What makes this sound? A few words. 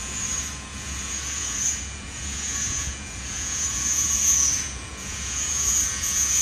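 hiss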